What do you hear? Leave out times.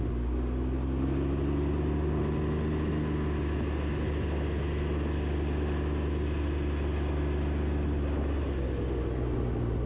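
Can-Am Ryker 900's three-cylinder engine running steadily under way.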